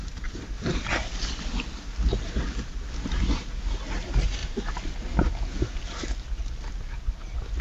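European badger cubs shuffling and grooming in straw bedding inside a sett: faint, irregular rustling and scratching with scattered soft clicks.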